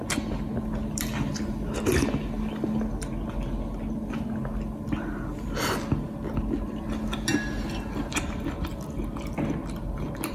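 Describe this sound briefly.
A person chewing and biting a mouthful of noodle soup close to the microphone.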